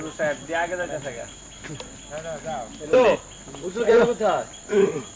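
Steady, high-pitched drone of insects in the forest, with several people talking over it.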